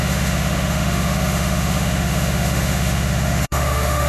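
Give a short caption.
Small Allis-Chalmers tractor engine running steadily under load while dragging logs.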